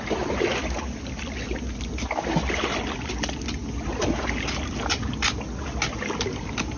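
Shallow muddy stream water sloshing and splashing around hands groping under the bank, with scattered small clicks and knocks.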